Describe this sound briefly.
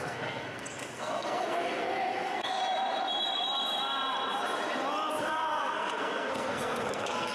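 A futsal ball being kicked and bouncing on a wooden gym floor, mixed with many voices shouting from the players and spectators and echoing through a large indoor hall.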